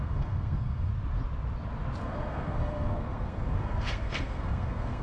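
Wind buffeting the microphone as a low, fluttering rumble, with two short hissing scuffs about four seconds in.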